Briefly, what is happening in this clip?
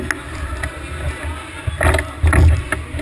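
Scattered sharp knocks and clicks on a stationary kart's chassis, picked up through the onboard camera's mount.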